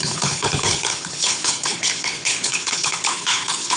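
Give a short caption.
A fork beating in a ceramic bowl.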